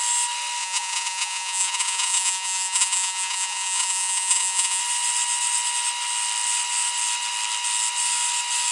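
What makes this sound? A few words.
wood lathe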